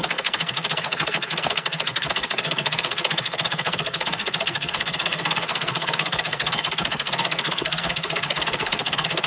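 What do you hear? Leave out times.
Antique treadle sewing machine stitching embroidery.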